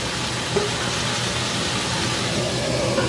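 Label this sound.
frying food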